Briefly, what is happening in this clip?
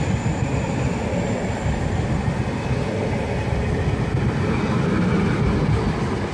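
PKP Intercity electric multiple unit pulling out of the station: a steady low rumble of the moving train.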